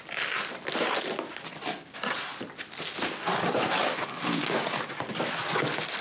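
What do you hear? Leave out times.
Cardboard and bubble-wrap packaging crinkling and rustling as a vinyl LP is unwrapped.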